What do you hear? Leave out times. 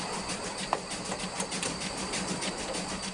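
Steam locomotive's wheels rolling along the rails, with a steady running noise and low hum.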